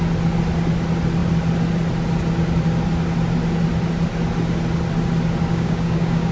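A steady low hum with one constant tone and a faint hiss above it, unchanging throughout.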